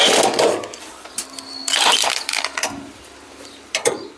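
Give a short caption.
Power drill running in short runs to drive in the bolts of a washing machine transmission's oil pan cover.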